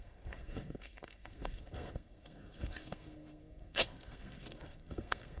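Rustling and crunching of someone walking through garden grass and brushing vegetation, with one sharp click about three and a half seconds in.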